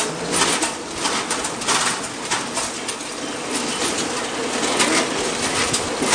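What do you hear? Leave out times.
Staalkat 192 egg machine running, with a continuous rapid clatter of eggs and trays clicking through the mechanism.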